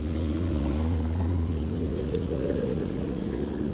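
A group of escort motorcycles riding past close by, their engines giving a steady low hum that fades near the end as they move away.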